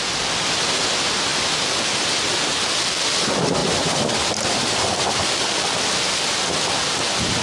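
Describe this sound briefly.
Rain falling, with thunder, fading in from silence.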